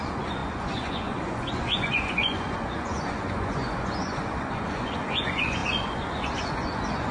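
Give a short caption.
Small birds chirping in short scattered calls, a few at a time, over a steady background hiss.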